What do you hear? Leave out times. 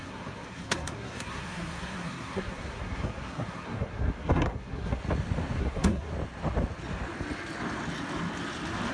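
New Holland 940 conventional small square baler running, driven from a tractor's power take-off, with a steady engine drone under a rhythmic mechanical clatter from the baler's mechanism.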